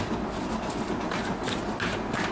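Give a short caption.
A deck of tarot cards shuffled overhand by hand.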